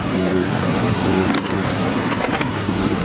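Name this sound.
road traffic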